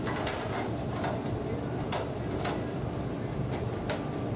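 Steady din of a school kitchen serving line, with a low hum and faint voices, broken about four times by sharp clatters of plastic trays and utensils on the stainless-steel counter.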